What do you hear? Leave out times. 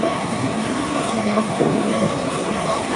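Industrial baling press running, its hydraulic power unit giving a steady machine noise with a constant hum.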